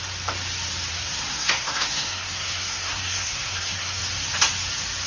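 Light clinks and knocks of kitchenware handled at a counter, about four short ones, the loudest a little over halfway through, over a steady low hum and hiss.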